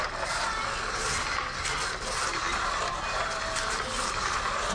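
Battery-powered cat toy running: a small motor whirs steadily while its wand sweeps under the nylon cover with a continuous rustling swish, broken by scattered light clicks.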